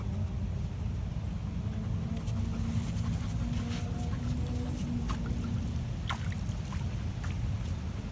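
Lake water splashing and trickling at the shoreline over a steady low rumble, with a few faint clicks.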